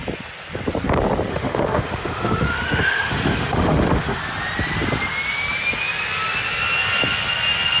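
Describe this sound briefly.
Jet aircraft engines spooling up.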